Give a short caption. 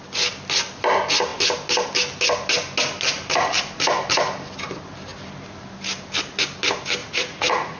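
Kitchen knife chopping a Japanese long onion (naganegi) on a wooden cutting board into a coarse mince.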